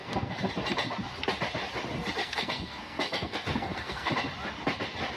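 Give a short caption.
MEMU commuter train running at speed, heard from on board: the wheels clatter over the rail joints under a steady rumble.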